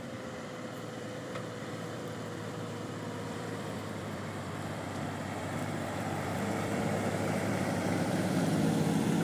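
Massey Ferguson 9563 Smart tractor's diesel engine running steadily under load, pulling a 24-disc harrow through dry soil. It grows louder over the last few seconds as the tractor comes close.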